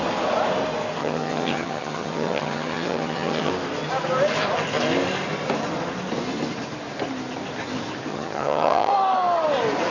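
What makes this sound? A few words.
rally car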